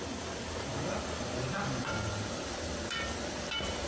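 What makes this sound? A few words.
spoon stirring pot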